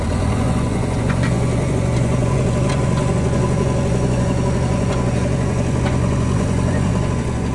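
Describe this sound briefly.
JCB backhoe loader's diesel engine running steadily, its speed rising and falling several times as it works, with a few short knocks and clatters.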